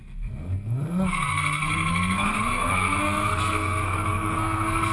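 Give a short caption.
Toyota Soarer drift car engine revving hard, its pitch rising and falling again and again as the car slides through corners, with the tyres squealing almost without a break.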